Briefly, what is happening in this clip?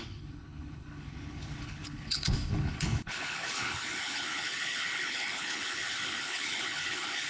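A few clanks and knocks.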